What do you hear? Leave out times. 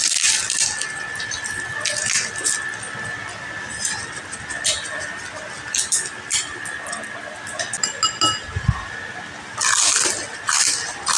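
Crisp deep-fried pork skin crackling as fingers pick at and tear apart a crispy pata.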